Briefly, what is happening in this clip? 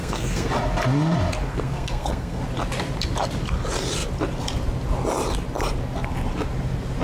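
A person eating janchi guksu close to the microphone.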